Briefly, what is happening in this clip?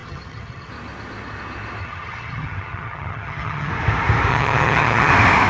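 High Speed Train with Class 43 diesel power cars passing at speed.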